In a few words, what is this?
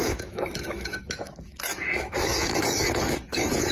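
noodle slurping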